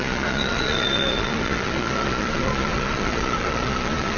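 R68 subway train arriving along the station platform, a steady rumble of wheels and motors with a faint tone that sinks slightly in pitch. A brief high wheel squeal comes about a second in.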